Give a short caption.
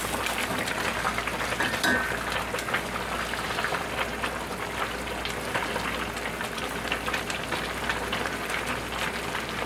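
Thick pork-bone soup bubbling at a full boil in two large stainless-steel stockpots, a steady crackling bubble. A faint steady hum runs under it for the first two-thirds, and a few sharp clicks stand out.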